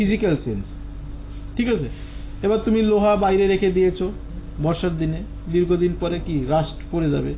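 Crickets chirping steadily in a high, unbroken trill, under a man's voice speaking in short phrases with a long drawn-out hesitation sound in the middle.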